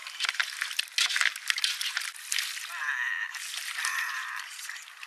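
Hands stirring raw potato slices in a metal basin, a quick run of clicks and rustles as the slices slide against each other and the bowl. Then, about halfway, water is poured from a metal flask into the basin.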